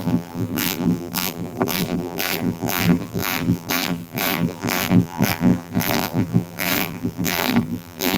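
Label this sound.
ratchet wrench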